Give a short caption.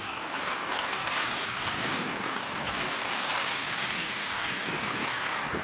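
Cars driving through snow and slush.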